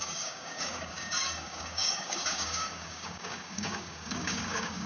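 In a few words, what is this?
excavator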